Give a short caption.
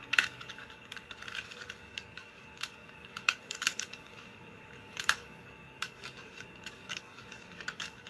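Stiff plastic packing-strap strips being woven by hand: irregular sharp clicks and crinkles as the strips are bent, tucked and slid through the weave, over a faint steady hum.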